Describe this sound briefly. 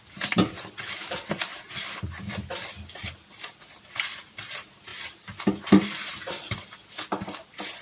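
Silicone spatula stirring flour into creamed butter and sugar in a plastic mixing bowl.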